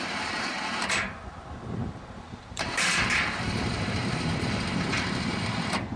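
A few sharp knocks and one louder clatter about three seconds in, from the steel parts of a pickup-bed motorcycle lift being handled, over a low steady rumble.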